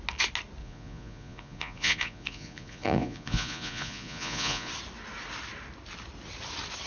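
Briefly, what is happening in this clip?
Craft supplies handled on a cutting mat: scattered sharp knocks and clicks.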